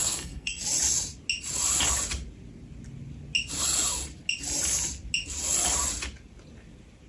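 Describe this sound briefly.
Bittle robot dog's servo motors whirring in short bursts as it moves through three poses, each burst opening with a click. The bursts come in five groups of three.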